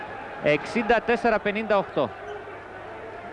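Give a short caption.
Steady crowd noise in an indoor basketball arena, with a basketball being dribbled on the hardwood court.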